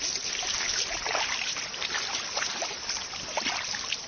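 Shallow runoff stream running over a washed-out road, burbling and splashing right at the microphone.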